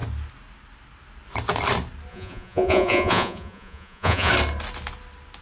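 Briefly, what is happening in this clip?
Metal parts of a meat grinder knocking and scraping as it is taken apart: five short bursts of clunks.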